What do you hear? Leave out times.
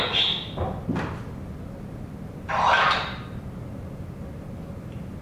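Unexplained noises from behind the camera in a dark, empty room, heard through the video's sound track.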